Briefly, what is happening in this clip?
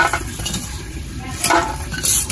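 Long steel spatula scraping and clinking against a steel kadai and a steel plate as fried lentil dumplings are scooped out of the oil.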